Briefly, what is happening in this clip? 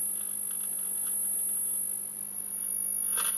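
Radialva Groom valve radio emitting a steady, very high-pitched whistle over a faint low hum.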